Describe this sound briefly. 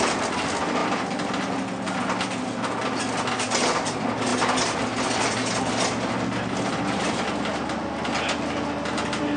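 Cabin noise of a bus driving along the road: the engine hum rises and falls in pitch with speed, under steady road noise and rattles.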